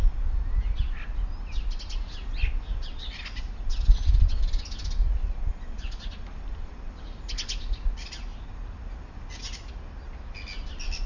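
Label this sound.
birds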